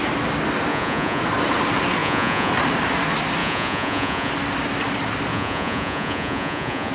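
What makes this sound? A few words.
vehicle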